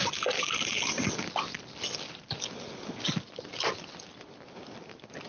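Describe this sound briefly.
Liquid marinade sloshing and pouring from a stainless steel mixing bowl into a plastic garbage bag, with the plastic crinkling and a few light clinks and knocks.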